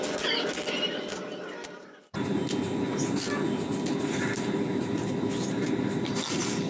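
Knife cutting through water spinach (kangkung) stems, a run of small crisp clicks and snaps that fades away about two and a half seconds in. Then a steady low hum with leaves and a plastic bag being handled, with two sharper rustles near the end.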